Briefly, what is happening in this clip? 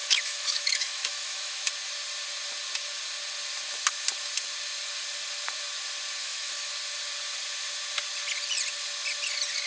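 Pencil and metal straightedge working on a drawing board.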